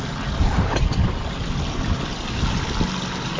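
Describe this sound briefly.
Wind buffeting the microphone over water lapping against the hull of a boat on open sea.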